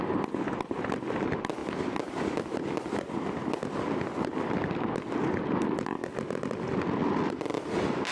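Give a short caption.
A 20-shot, 350-gram consumer fireworks cake (Boomwow Curb Alert) firing: a continuous stream of sharp reports and rapid, dense popping.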